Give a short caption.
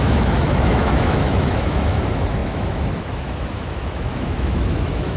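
Rough surf breaking on a rocky shore: a continuous rush of crashing waves that swells and eases as the breakers come in.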